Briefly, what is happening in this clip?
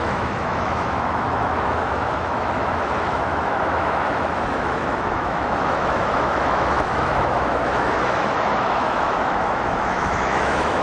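Steady road traffic: lorry and car engines and tyre noise on tarmac as vehicles pass along the road.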